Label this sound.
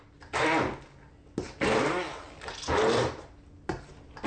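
immersion blender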